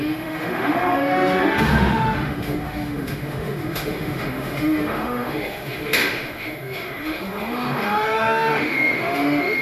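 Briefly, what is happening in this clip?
A pen full of cattle mooing and bawling, many calls overlapping one after another without a break, with an occasional sharp knock.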